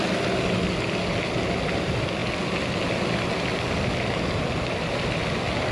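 Steady rushing of a pond aerator fountain's spray falling back onto the water.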